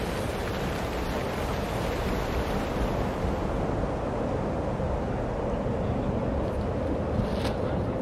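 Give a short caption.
Strong wind blowing steadily and buffeting the microphone.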